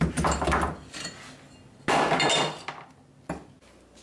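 Hammer blows breaking up an old tiled kitchen countertop, the tiles cracking loose with clattering shards. There are two main crashes, one just after the start and one about two seconds in, then a smaller knock near the end.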